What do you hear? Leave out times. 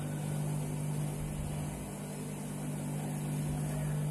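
Cylindrical grinding machine running: a steady motor hum under an even hiss from the grinding wheel working the rotating workpiece.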